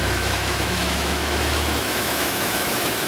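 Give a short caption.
Automatic tunnel car wash running: rotating wash brushes scrubbing a car amid steady hissing water spray, over a steady motor hum.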